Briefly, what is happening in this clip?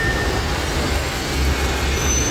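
City street traffic, with the low rumble of bus engines running.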